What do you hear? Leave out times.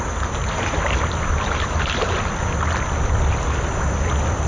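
Wind rumbling on the microphone over light splashing of legs wading through shallow river water.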